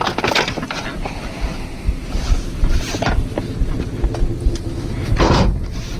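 Long rubber-covered metal bars knocking and clattering as they are handled and loaded into the back of a van, with several separate knocks and the loudest clunk a little before the end.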